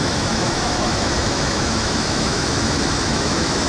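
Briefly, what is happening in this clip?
Steady city ambience: a continuous wash of distant traffic noise with no distinct events.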